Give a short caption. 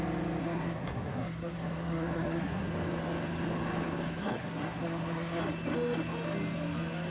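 Dremel 3D20 Idea Builder 3D printer running, with a steady fan hum under the whirr of its stepper motors, which change pitch in short steps as the print head moves.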